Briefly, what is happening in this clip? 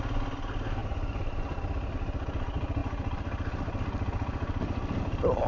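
Royal Enfield Himalayan's single-cylinder engine running steadily as the motorcycle is ridden along a rough dirt track.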